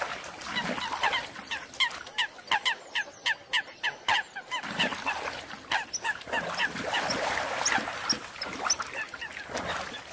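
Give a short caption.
American coots calling: a dense run of short, repeated honking and clucking notes from several birds at once, the aggressive calls coots give when fighting.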